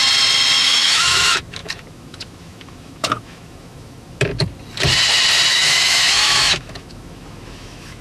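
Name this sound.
cordless drill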